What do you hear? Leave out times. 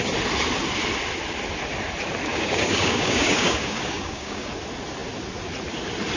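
Ocean surf breaking close by.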